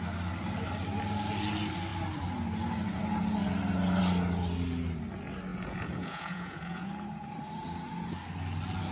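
A pack of V6 stock cars racing around a speedway oval, several engines running hard at once. The sound swells as the cars come past about four seconds in, eases off, then builds again near the end.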